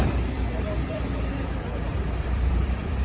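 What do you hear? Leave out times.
Low, steady rumble of idling vehicle engines.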